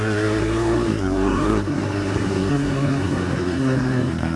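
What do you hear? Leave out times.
KTM 500 EXC single-cylinder four-stroke running loud through an FMF exhaust with the dB killer removed, its engine speed climbing and dropping back several times as the rider accelerates and eases off.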